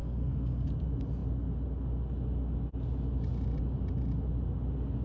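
Steady low road rumble heard inside the cab of a Ford Maverick Hybrid pickup driving at speed. The sound briefly drops out about two and a half seconds in.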